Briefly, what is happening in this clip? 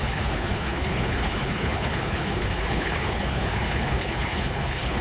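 Interior sound of a Scania Citywide II LF CNG city bus under way: a low engine and road rumble with a high drivetrain whine.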